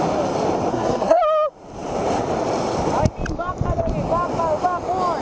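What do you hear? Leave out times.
Rushing whitewater around a raft, a steady loud roar of river water, under short shouts and whoops from the paddlers.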